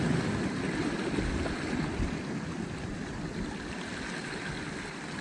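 Steady wash of seawater, small waves rushing against the shore with no distinct events.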